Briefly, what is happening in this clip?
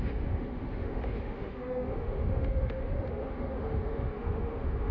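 Wind rumbling on the microphone of a handlebar-mounted action camera as a full-suspension mountain bike rolls along asphalt, with a steady hum from the tyres on the road.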